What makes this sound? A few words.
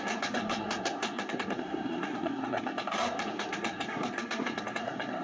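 motorcycle engine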